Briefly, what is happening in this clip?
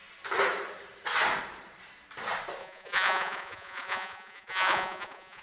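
A shovel scraping and turning a cement-and-gravel mix on a concrete floor, mixing concrete by hand.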